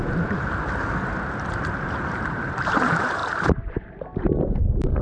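Steady rush of sea water and wind on the microphone for about three and a half seconds, cutting off abruptly; then quieter splashing and sloshing of water as a swimmer's legs kick at the surface.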